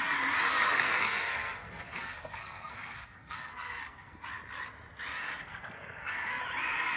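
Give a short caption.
Radio-controlled Carisma M48 Porsche 959 driving on snowy pavement.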